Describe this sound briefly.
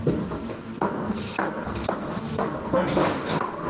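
Large knife chopping rohu fish into pieces on a wooden cutting block.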